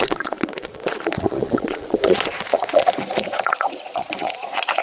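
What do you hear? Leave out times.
Muffled water heard through a submerged camera.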